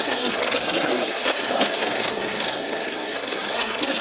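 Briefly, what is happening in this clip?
Work-site noise: machinery running, with many sharp clicks and clatters through it and faint voices underneath.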